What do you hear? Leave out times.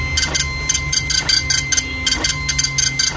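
Epson dot-matrix impact printer printing a page: the print head's pins strike in quick buzzing bursts as it sweeps each line.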